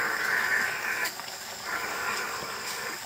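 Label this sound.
animal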